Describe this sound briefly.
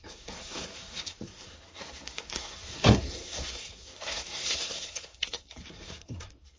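Bubble wrap and plastic packaging crinkling and rustling in stretches, with cardboard flaps shifting, as a boxed CD player is pulled out and unwrapped.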